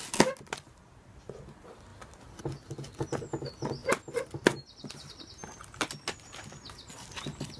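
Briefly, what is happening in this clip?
Folding pocketknife cutting through plastic packing straps and packing tape on a cardboard box, with irregular scrapes, snaps and rustles of the cardboard and tape being handled.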